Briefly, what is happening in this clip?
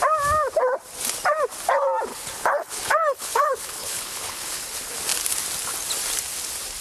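Hunting dogs baying on the trail of wild boar.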